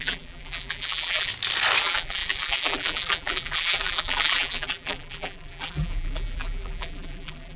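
Foil wrapper of a Panini Prizm basketball card pack being torn open and crinkled, a run of rustling bursts that dies down about four and a half seconds in.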